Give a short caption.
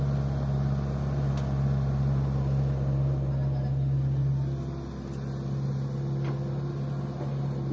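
Diesel engine of an Isuzu Elf dump truck idling steadily close by.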